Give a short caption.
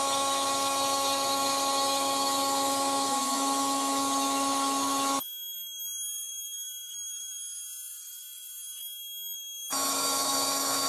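DIY CNC router spindle with a 4 mm end mill running steadily while milling a pass in MDF, a stack of steady tones.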